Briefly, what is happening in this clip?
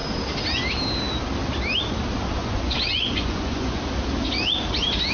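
Birds chirping in the evening.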